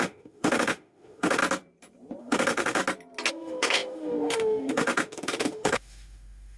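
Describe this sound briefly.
Rapid hammering on a copper piece clamped in a bench vise.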